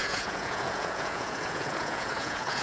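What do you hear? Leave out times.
Model trains running on the layout: a steady mechanical rattle of small wheels on the rails and the locomotives' electric motors, heard from a camera car riding on the train, with a few sharp clicks.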